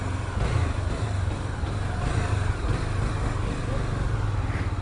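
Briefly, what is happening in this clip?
Honda CB300 motorcycle's single-cylinder engine running at low speed in slow city traffic, with a steady low drone and the surrounding cars and truck heard from the rider's seat.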